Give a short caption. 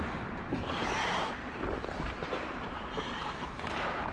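Ice hockey play: skate blades scraping and carving on the ice continuously, with frequent sharp clacks from sticks and the puck.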